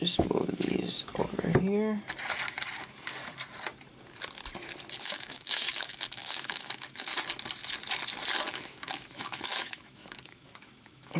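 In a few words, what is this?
card pack wrapper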